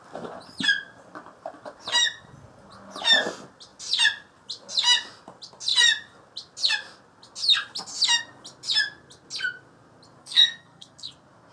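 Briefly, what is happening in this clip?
Young black-chested buzzard-eagle (Chilean eagle) calling over and over.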